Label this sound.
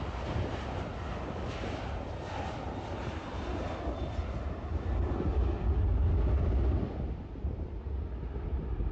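aircraft engine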